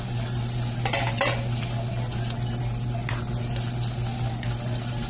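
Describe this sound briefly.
A metal ladle clinks and knocks against a metal cooking pot while stirring vegetable soup: a handful of sharp clinks.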